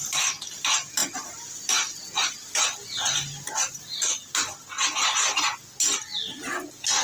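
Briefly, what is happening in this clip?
A spatula knocking and scraping against a frying pan, with many irregular sharp clacks and a few longer scrapes, as eggs are broken up and stirred into fried onions.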